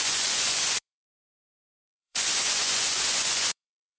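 Loud hiss of white-noise static that cuts in and out abruptly: one burst ends about a second in, then dead silence, then a second burst of about a second and a half. The audio signal is breaking up, leaving static in place of the performance.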